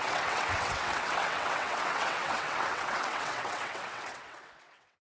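A large audience applauding steadily after a talk; the clapping fades out about five seconds in.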